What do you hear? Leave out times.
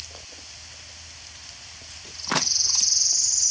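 Machete chopping branches into kindling.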